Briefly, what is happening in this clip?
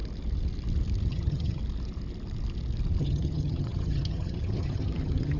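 Steady low rumble of a fishing boat's engine, with wind buffeting the microphone.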